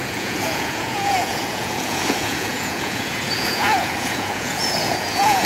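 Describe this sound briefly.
Steady wash of gentle surf on a shingle beach.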